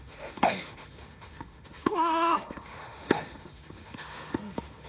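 Tennis ball struck back and forth in a rally on a clay court: about four sharp racket hits, roughly one every second and a half. About two seconds in, a short pitched cry sounds with one of the hits.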